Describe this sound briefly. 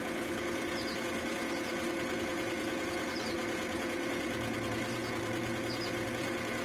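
Singer 319W zigzag sewing machine running steadily at speed, sewing a cam-driven pattern stitch with a steady hum.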